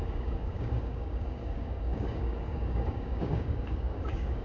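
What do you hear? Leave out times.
Local electric train running along the line, heard from inside the front car: a steady rumble of wheels on rail, with irregular clacks as the wheels cross rail joints and a faint steady tone underneath.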